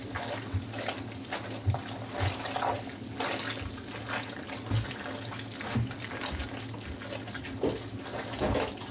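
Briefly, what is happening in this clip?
Red grapes being crushed by hand with their skins in a plastic basin.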